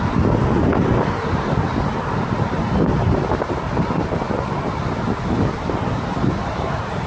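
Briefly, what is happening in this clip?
Wind buffeting an outdoor microphone in irregular gusts.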